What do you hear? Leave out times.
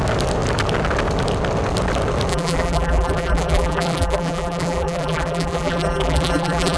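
Steady, loud wind rush on the microphone of a camera riding on a road bicycle at race speed in a group, with no let-up.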